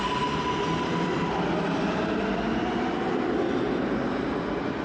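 An R143 subway train pulls out and rolls away down the tunnel, its wheels rumbling steadily on the rails. A steady high whine stops about one and a half seconds in.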